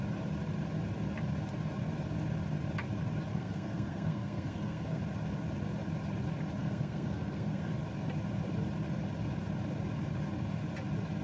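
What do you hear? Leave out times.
A steady, unbroken low hum that holds the same level throughout, with a few faint light ticks here and there.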